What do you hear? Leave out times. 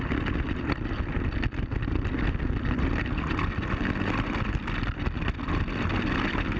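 Quad bike (ATV) engine running steadily while riding over a gravel dirt track, with a dense, constant rumble and many small knocks from the rough ground.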